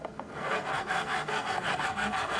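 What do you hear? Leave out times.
A fret file rasping back and forth across a guitar fret wire in quick, rhythmic strokes, rounding the fret's top back into a crown after levelling.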